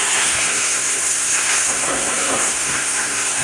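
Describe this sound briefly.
Garden hose spray nozzle spraying water onto a dog and into a shallow plastic paddling pool.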